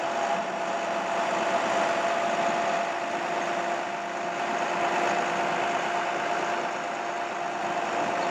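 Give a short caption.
2005 International 4300 bucket truck's engine idling steadily, with a faint constant whine over it.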